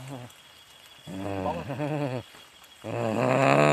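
A man's voice making long, low, wordless vocal sounds: a short one at the start, then two drawn-out ones, the second louder and running into the end.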